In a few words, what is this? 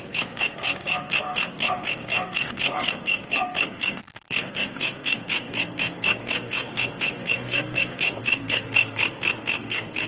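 cricket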